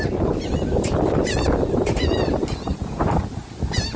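Wind buffeting the microphone, a steady uneven rumble, with a few short high chirps in the background.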